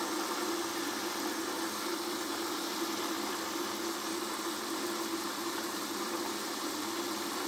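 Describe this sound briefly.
Indesit front-loading washing machine filling with water: after two faint clicks.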